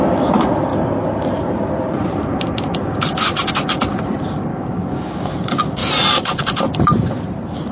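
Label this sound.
cordless drill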